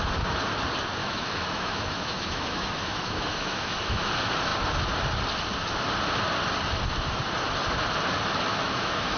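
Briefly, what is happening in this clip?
Typhoon wind and heavy rain: a steady rushing hiss that swells and eases with the gusts.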